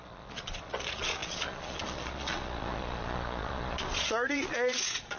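Steel tape measure clicking and rattling against the steel square-tube frame of a homemade bandsaw mill as it is stretched across for a measurement, over a low rumble that grows louder. A man's voice murmurs briefly about four and a half seconds in.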